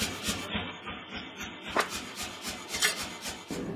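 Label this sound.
power hammer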